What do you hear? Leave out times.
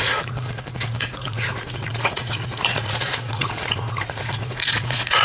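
Eating a seafood boil: chewing and crunching.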